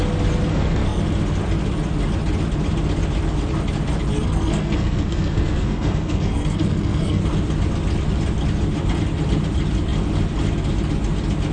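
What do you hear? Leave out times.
Stock car's V8 engine running steadily at low revs, heard loud from inside the cockpit as the car rolls slowly down pit lane.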